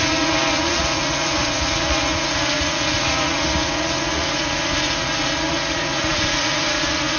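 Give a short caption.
Small folding quadcopter drone hovering close to the ground, its propellers giving a steady buzzing hum that wavers slightly in pitch.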